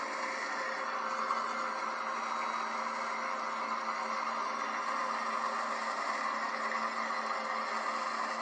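A motor running steadily, a continuous whirring noise with a constant hum under it.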